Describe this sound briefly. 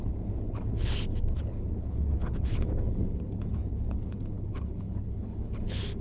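Handwriting: short scratching strokes of writing over a low steady hum.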